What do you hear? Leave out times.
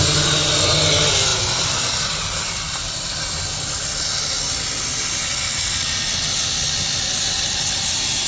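Z-scale model F7 diesel locomotive running on the track: its tiny motor and wheels make a steady whirring hiss.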